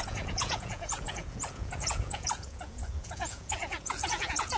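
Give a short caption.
African wild dogs twittering.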